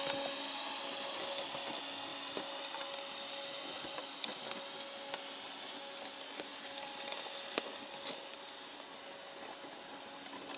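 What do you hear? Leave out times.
Steady machine hum with a higher whine that slowly drifts in pitch, overlaid with frequent sharp clicks and rattles.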